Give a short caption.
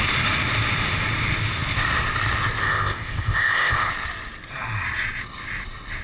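Wind rushing over a helmet camera's microphone and skis scraping on groomed spring snow during a downhill run.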